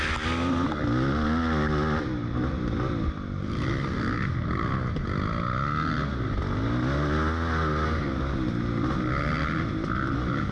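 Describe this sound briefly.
Off-road racing motorcycle engine running hard, its pitch rising and falling over and over as the throttle opens and closes.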